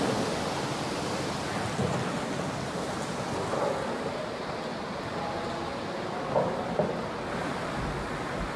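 Steady rush of running and splashing water in fish hatchery tanks, with two light knocks about six seconds in.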